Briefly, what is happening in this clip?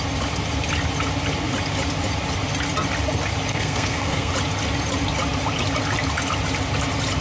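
Cream being stirred into a flour-and-margarine roux in a pot for a white sauce: a steady wet swishing.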